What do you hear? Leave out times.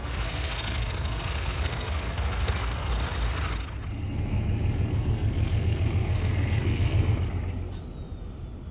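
Diesel locomotives running: a loud, steady rumble and rolling noise over a low engine throb.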